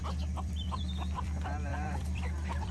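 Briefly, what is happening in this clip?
Birds calling: many short, quick calls, one after another, over a steady low hum.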